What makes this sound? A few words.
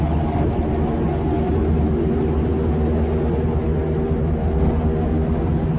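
propeller aircraft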